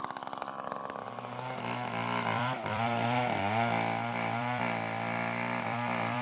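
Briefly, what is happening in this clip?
Large assembled Stihl 070-type two-stroke chainsaw running hard as it cuts into the base of a tree trunk.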